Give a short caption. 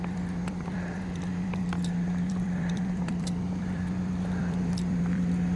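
Engine and road noise heard from inside a moving car: a steady low hum that grows slowly louder, with scattered light clicks over it.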